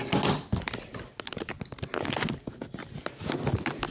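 Handling noise: irregular rustling, clicks and crunches as the recording phone is moved about.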